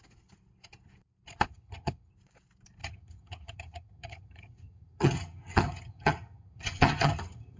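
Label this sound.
ratchet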